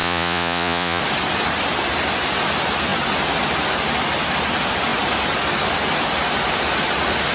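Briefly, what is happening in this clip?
Steady rushing noise of running water, even and unbroken, with no single splash standing out.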